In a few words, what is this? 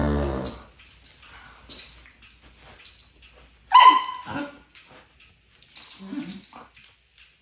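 dog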